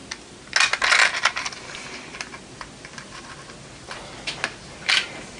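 A few sharp clicks and light rattles from small parts being handled on a workbench: a cluster about half a second in, scattered faint ticks, then one louder click near the end.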